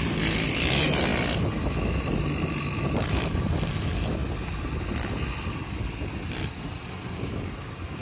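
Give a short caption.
Motorcycle running as it is ridden along, its engine note steady under a constant rush of noise.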